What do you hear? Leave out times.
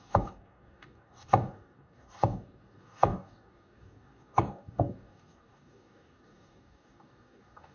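A large knife cutting slices of raw pumpkin, each stroke ending in a sharp knock on a wooden cutting board.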